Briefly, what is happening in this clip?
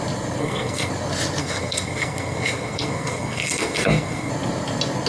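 Light clicks and taps of a kitchen knife and fingers on a wooden cutting board as a green chili pepper is slit and deseeded.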